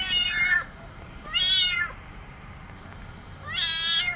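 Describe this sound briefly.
Young tabby kitten meowing.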